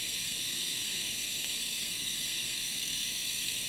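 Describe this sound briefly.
TIG welding arc on clean mild steel giving a steady, even hiss with faint high tones while filler rod is fed into a fillet joint.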